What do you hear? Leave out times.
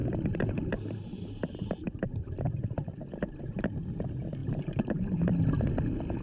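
Scuba breathing heard underwater.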